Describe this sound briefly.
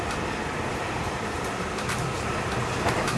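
Stockholm metro train running, heard from inside the carriage: a steady rumble from the wheels and running gear, with a few sharp knocks along the way.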